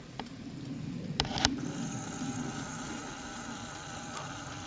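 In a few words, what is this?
crow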